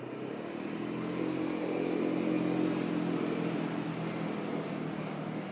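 A motor engine drones at a steady pitch, swelling to its loudest about halfway through and then easing off a little.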